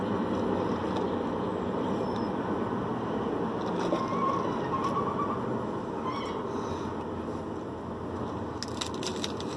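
Steady low rumble of vehicle noise heard from inside a truck cab with the window open. About eight and a half seconds in comes a short run of crackling clicks as food is handled at the mouth.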